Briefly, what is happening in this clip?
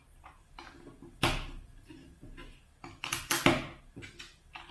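Lego bricks being handled and pressed together: a series of separate sharp plastic clicks.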